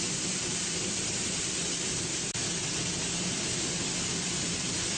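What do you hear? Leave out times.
Steady factory machinery noise: an even hiss with a low hum underneath, unchanging throughout.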